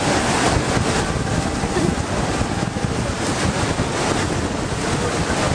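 Wind buffeting the microphone in gusts over the steady roar of the American Falls at Niagara and the churning water below them.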